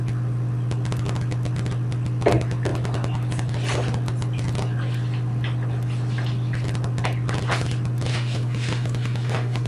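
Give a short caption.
Irregular light clicks and scrapes of a puppy's claws and paws on a hardwood floor as it is handled and set down, over a steady low hum.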